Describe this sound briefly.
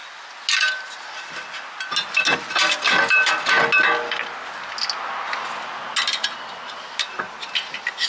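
Metal clicks, clinks and scrapes of a screwdriver prying press-on spring clips off the wheel studs of a car's rear brake disc.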